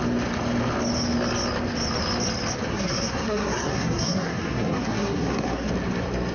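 HO-scale brass model steam locomotive with a can motor running along the track: a faint steady motor hum with light mechanical running noise, and intermittent high-pitched squeaks from about a half to four seconds in.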